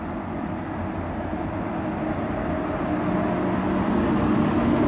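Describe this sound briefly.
EU07 electric locomotive hauling a passenger train of Czech coaches slowly along the platform.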